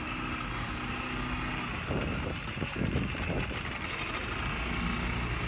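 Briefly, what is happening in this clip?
Twin outboard motors on a speedboat running as the boat pulls away from the dock.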